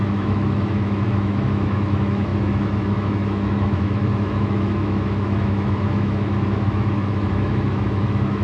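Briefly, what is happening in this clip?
Bosch Maxx 4 WFC 1200 front-loading washing machine running with a steady, unchanging hum, after being started on its spin programme and before the drum begins its spin run-up.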